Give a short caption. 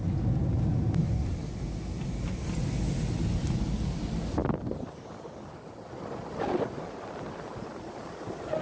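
Car engine and road rumble heard from inside a moving car, with indistinct voices.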